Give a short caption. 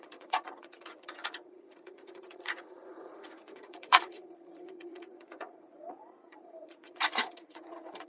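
Scattered sharp taps and knocks of pine boards and hand tools being picked up and set down on a shop bench, over a faint steady hum.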